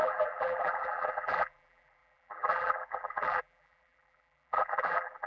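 Police two-way radio chatter: three short, garbled transmissions with a thin, tinny radio sound, separated by gaps of faint hiss.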